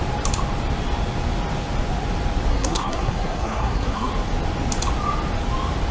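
Computer mouse clicking a few times, every couple of seconds, some of the clicks in quick pairs, over a faint steady hum.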